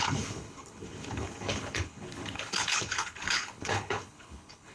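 Handling noise: irregular clicks and knocks as a small plastic toy washing machine is picked up and handled close to the microphone.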